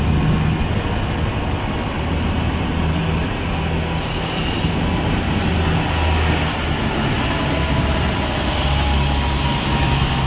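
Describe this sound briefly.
Train running through the rail corridor: a steady low hum that shifts pitch in steps, over a background hiss.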